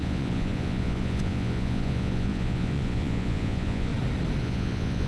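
Steady roar of water pouring over a dam spillway and churning in the tailwater, a dense rumble with no breaks.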